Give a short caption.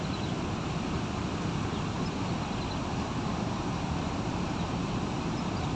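Steady outdoor background noise, heaviest in the low end.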